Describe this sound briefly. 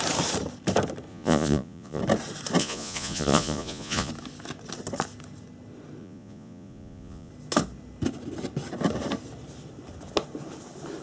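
Clear plastic bags crinkling and rustling as model kit parts are handled in a cardboard box, with a few sharp knocks of plastic parts and box.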